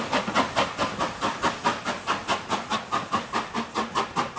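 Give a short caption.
BR Standard Class 4MT 4-6-0 steam locomotive No. 75069 working along the line.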